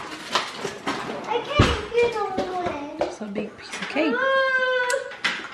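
Indistinct voices of a young child and an adult, with a long drawn-out vocal sound a little after the middle and a sharp knock about one and a half seconds in.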